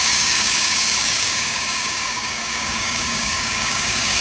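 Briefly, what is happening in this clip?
Steam saddle-tank locomotive starting away with a train.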